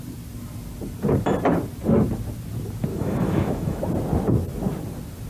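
Door sounds: a quick cluster of sharp clunks about a second in, a softer rustle in the middle, and one loud clunk near the end.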